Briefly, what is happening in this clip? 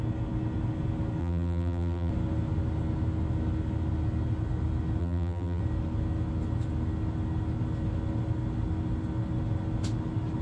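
Airliner cabin noise during the climb after takeoff: a loud, steady rumble of the jet engines and rushing air.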